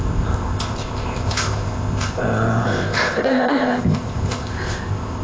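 Scattered light clicks and taps, about five in all, with faint murmured voice sounds in the middle.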